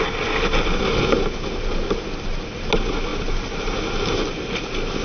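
Rushing wind and breaking sea around a sailing yacht driving through rough water, with one sharp knock about three seconds in.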